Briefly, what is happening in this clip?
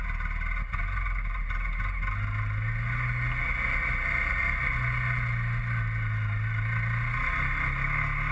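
A small vehicle's engine running steadily while it tows a sled over snow.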